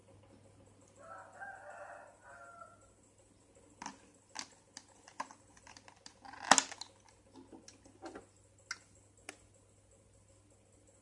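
Light clicks and knocks of stationery being handled over a plastic packing tray: a pencil is set down into the tray and a tin pencil case is lifted. The loudest knock comes a little past halfway. About a second in, a faint rooster crows once for about two seconds.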